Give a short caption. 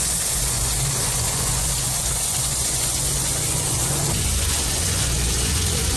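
Oil sizzling steadily around a whole masala-coated fish frying on a flat griddle (tawa), with a low rumble underneath.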